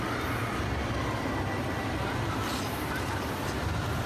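Ambient noise of a busy indoor ice rink: a steady low hum under a constant wash of skating and crowd noise, with a few faint brief scrapes near the end.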